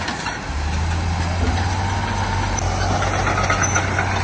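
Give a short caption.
Heavy diesel earthmoving machinery running: a steady deep engine drone that drops out briefly a few times, with occasional sharp clicks.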